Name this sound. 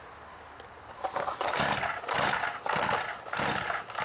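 string trimmer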